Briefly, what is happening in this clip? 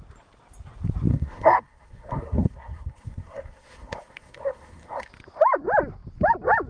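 Dog barking.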